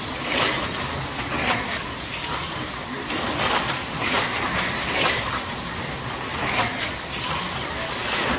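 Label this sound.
slot car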